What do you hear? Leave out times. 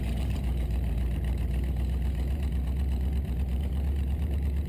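Rat rod pickup's engine, exposed with no hood, running loud and steady with a low-pitched rumble, heard from inside the cab while the truck is driven along.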